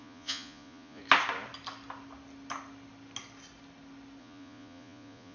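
A metal utensil clinking and scraping against a ceramic bowl while stirring a thick cheese mixture: about six separate clinks in the first three and a half seconds, the loudest about one and a half seconds in, then quieter. A steady low hum runs underneath.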